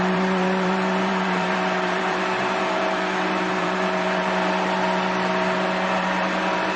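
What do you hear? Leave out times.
Three-axis deep-hole gundrilling machine running: a steady mechanical hum with a constant tone over an even hiss, unchanging throughout.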